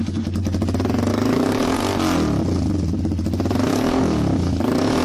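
Single-cylinder motorcycle engine running through an SC Project aftermarket slip-on exhaust, idling with a steady low note. The throttle is blipped twice, about one and a half and four seconds in, so the exhaust note rises and falls each time.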